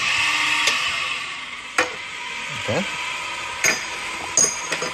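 Burstfire Gen 2 annealing machine running with a steady hum, with a few sharp ringing clinks of 50 BMG brass cases being fed into its wheel, about four of them from two seconds in.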